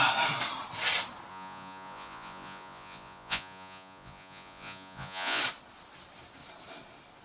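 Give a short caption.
Chilled pastry dough being worked by hand and with a wooden rolling pin on a floured worktop.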